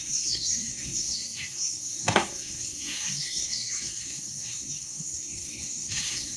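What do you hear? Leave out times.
Forest birds calling again and again in short, high, falling chirps over a steady high insect drone.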